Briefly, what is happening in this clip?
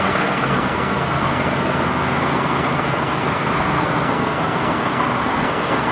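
Diesel engine of a small shunting locomotive running steadily as it moves slowly past at close range, hauling brake vans.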